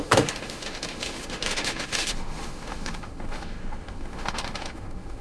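Plastic vacuum-seal bag crinkling and rustling as chopped food is squeezed out of it onto a plate of rice, with a couple of knocks near the start.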